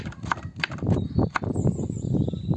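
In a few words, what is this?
knife chopping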